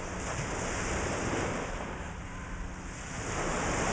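Small lake waves breaking and washing up a sandy beach, with wind rumbling on the microphone; the surf swells louder near the end.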